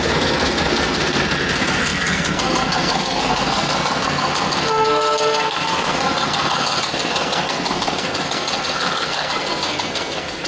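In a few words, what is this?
diesel train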